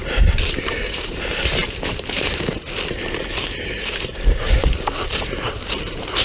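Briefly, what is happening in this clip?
Footsteps on a trail of dry leaf litter, with twigs and brush crackling and rustling against the walker, irregular crackles broken by a few louder thumps.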